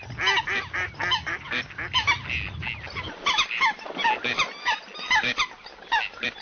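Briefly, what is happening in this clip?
A flock of waterbirds, coots and ducks such as mallards, calling at once: a dense, unbroken chorus of short overlapping calls, many sliding up or down in pitch.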